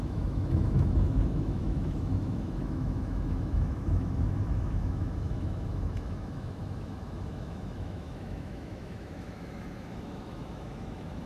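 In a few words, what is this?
car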